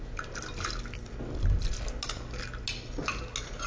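Metal ladle clinking and scraping against a glass bowl in a run of irregular sharp clicks, as canned corn kernels are scooped out and tipped into a pot of hot broth with small splashes.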